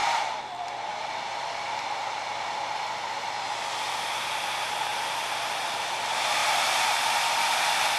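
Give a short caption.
Handheld hairdryer running, a steady rush of air with a motor whine.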